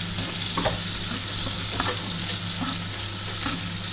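King prawns sizzling in hot oil in a frying pan, a steady hiss, with a few light clicks of metal tongs against the pan as the prawns are turned. A steady low hum runs underneath.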